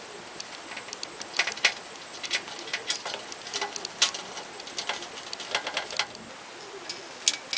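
Orange plastic wire nut being twisted by hand onto stranded copper wires: a run of small, irregular clicks and scrapes, thickest from about one and a half to five and a half seconds in, with two sharper ticks near the end.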